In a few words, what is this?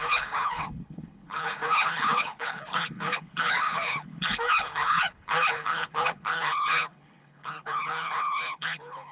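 goose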